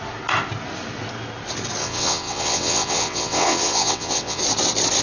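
A single sharp click about half a second in, then from under two seconds in a fast, uneven, scratchy rubbing as hands handle the parts and wires of a foam RC delta-wing model.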